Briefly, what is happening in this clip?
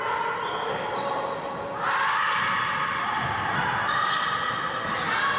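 Handball play on an indoor court: the ball bouncing, sports shoes squeaking and players calling out, echoing in a large sports hall.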